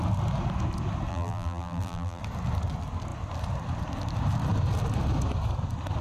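Steady rush of breaking surf and storm wind, with a low, uneven wind rumble on the microphone.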